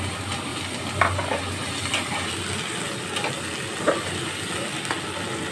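Vegetables sizzling in oil in a nonstick frying pan, a steady hiss, with a metal spatula clicking against the pan a handful of times as they are stirred.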